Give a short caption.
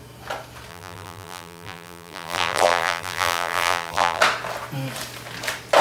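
A clear vinyl (PVC) chair mat being unrolled and pressed flat by hand on a tile floor.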